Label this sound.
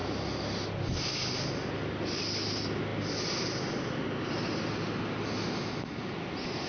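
breathing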